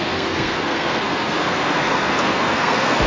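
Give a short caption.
A steady, even rushing noise with no clear tones or rhythm.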